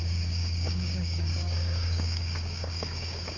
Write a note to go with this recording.
I sat on a wall lining one of the paths to the top of Strefi Hill and pressed record. The sound of people talking, a flute?, dogs barking, but most prominently an unusual sounding bird.